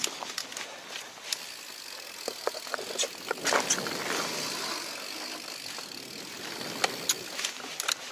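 Mountain bike rolling fast down a dirt trail: a steady rush of tyre noise on dirt, with many short sharp clicks and rattles from the bike over bumps.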